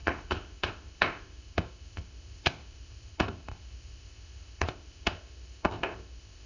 abyss ambience2
Me Scratching A Knife! But It’s In Kid’s Bedroom I Grabbed The Knife In The Kitchen
Abyss, Ambience, Dark, Darkness, Horror, Outer-Space, Pads, Scary